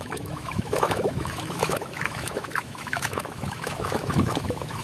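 Muddy water sloshing and splashing in a basin as toys are scrubbed with a brush under the water, with irregular splashes and small knocks.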